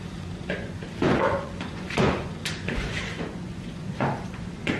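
About half a dozen light knocks and clatters at irregular intervals, the kind made by someone moving about and handling things in a room, over a faint steady hum.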